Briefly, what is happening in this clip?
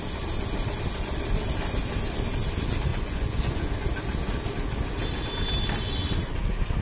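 Metal lathe running and its tool bit cutting a hardened steel manual-gearbox hub.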